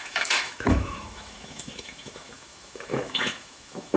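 A beer can handled with a few light clicks and a dull knock about a second in, then soft gulps of someone drinking from it, a few swallows about a second apart in the second half.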